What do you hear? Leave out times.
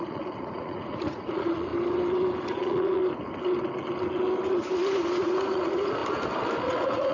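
Sur-Ron X electric dirt bike ridden slowly: the motor's whine slides up and down in pitch with speed over tyre and wind noise. The bike is running on bearings its owner calls noisy.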